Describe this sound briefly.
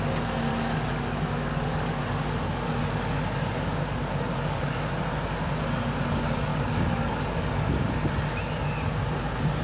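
Volvo tracked excavator's diesel engine running steadily as it works on a demolition site.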